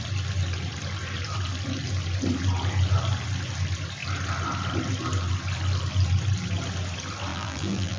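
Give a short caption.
Chicken curry simmering in a kadai over a gas flame, the thick gravy bubbling and lightly sizzling, over a steady low hum.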